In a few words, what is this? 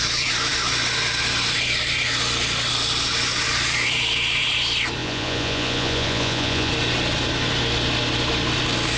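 belt grinder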